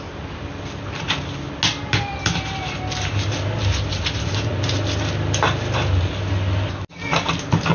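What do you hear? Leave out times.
Stone pestle grinding sambal in a stone mortar (ulekan and cobek): wet scraping and crushing with irregular sharp knocks of stone on stone.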